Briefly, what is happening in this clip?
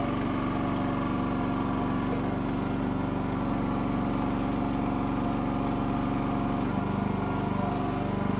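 Small gasoline engine of a Red Rock towable mini backhoe running steadily, driving the hydraulics as the bucket digs through wet, rocky mud.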